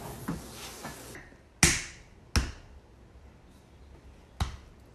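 Three sharp, short clicks spaced about a second or two apart, the first the loudest, with quiet between them.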